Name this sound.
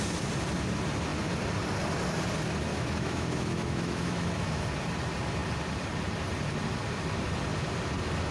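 traffic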